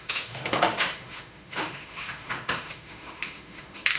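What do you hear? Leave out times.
Kitchen scissors snipping through the shell of a cooked king crab leg.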